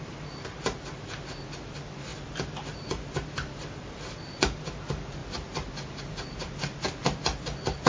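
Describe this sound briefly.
Small plastic spoon clicking and scraping against a plastic candy-kit tray while stirring powdered dough mix with water.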